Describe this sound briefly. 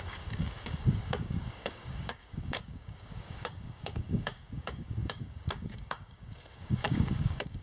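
Hatchet chopping into a cedar plank held upright on a chopping stump.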